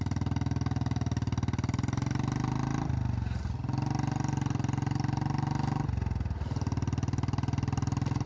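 Single-cylinder Royal Enfield motorcycle engine running at steady cruising speed, heard loud from the rider's seat as a fast, even thump. The engine note dips briefly twice, about three and about six seconds in.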